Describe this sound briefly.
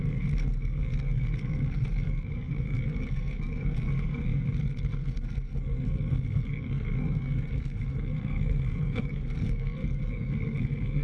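Continuous rumble of wind and tyre noise from a camera mounted at a mountain bike's front wheel, riding over a dirt trail covered in dry leaves, with a few brief knocks from bumps.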